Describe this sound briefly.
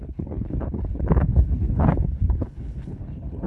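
Wind buffeting the camera microphone in a heavy, uneven rumble, with many sharp knocks and rubs as the camera is moved about.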